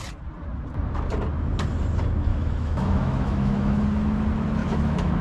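Small petrol lawn mower engine running with a steady hum, coming in about a second in and growing steadier and stronger from about three seconds in.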